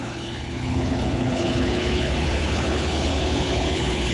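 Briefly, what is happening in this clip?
Vehicle engines on a steep mountain road: a truck's diesel engine running close by while cars drive past.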